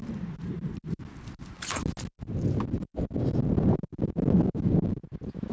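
Wind buffeting the camera microphone: a ragged low rumble that swells and cuts out again and again, with one sharp knock about one and a half seconds in.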